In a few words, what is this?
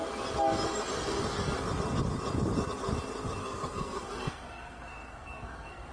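train horn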